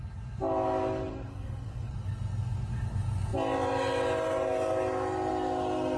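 Freight locomotive horn on KCS GE ET44AC 5013, sounding one short blast and then a long blast that drops slightly in pitch as the locomotive passes. Underneath, a second locomotive and the diesel engines of the passing grain train rumble steadily. The sound cuts in abruptly just under half a second in.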